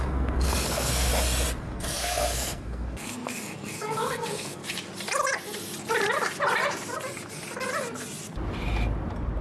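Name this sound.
spray can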